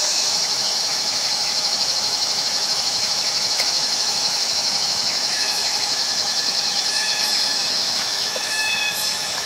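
Steady high-pitched drone of forest insects, with short thin whistled notes breaking in now and then.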